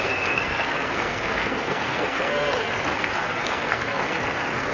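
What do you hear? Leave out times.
A large audience in a hall applauding steadily, just after a string-ensemble piece cuts off in the first moment.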